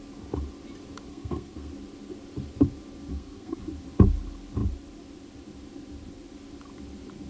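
Muffled thumps and knocks on a fiberglass bass boat's deck, several in a row, the loudest about four seconds in, over a steady low hum.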